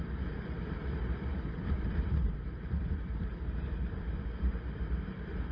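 Motorcycle riding at speed on an open road: a steady low rumble of wind buffeting the microphone, mixed with engine and road noise.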